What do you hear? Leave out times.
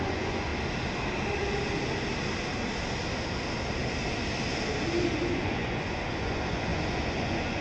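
E7 series Shinkansen train pulling out and accelerating away. A steady rush of running and motor noise grows louder as it gathers speed.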